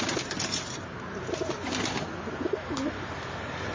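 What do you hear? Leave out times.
Domestic pigeons cooing.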